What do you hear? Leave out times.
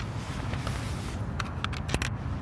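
Plastic clicks and scraping of a Browning trail camera being handled and its case snapped shut, several sharp clicks spread through, over a steady low rumble.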